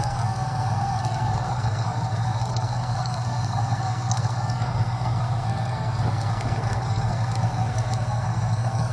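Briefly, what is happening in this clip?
Snowmobile engine running steadily under way, heard from on board the sled with track and snow noise.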